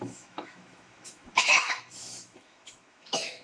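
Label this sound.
cough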